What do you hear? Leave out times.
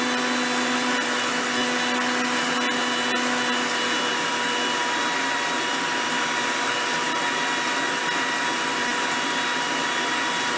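Electric mixer grinder blending a yogurt, banana and ice smoothie in its jar, running continuously.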